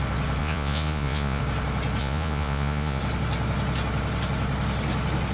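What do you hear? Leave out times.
Case tractor engine running steadily under load while pulling a spiked hay-field aerator, heard from inside the cab, with scattered light knocks and rattles.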